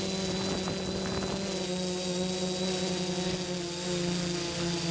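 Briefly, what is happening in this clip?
Quadcopter drone's electric motors and propellers humming steadily, heard from the GoPro mounted on the drone.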